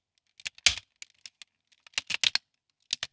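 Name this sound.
Lego bricks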